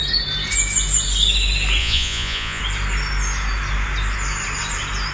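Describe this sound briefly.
Small birds chirping and twittering in many short calls, over a steady low hum.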